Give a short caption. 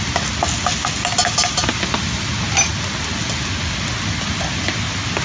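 Chicken stir-frying in a pan with a steady sizzle.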